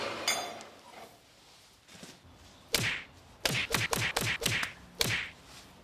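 Metal scraping with a short ringing clank as a small anvil is moved into place. From about two and a half seconds in, hammer blows on a cold chisel trimming excess wrought iron from a spoon blank: about nine sharp strikes at an uneven pace, several in quick succession.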